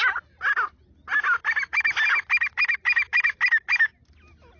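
Grey francolin calling: two separate notes, then a fast, even run of about ten notes at roughly four a second that stops about three and a half seconds in. A falling call begins right at the end.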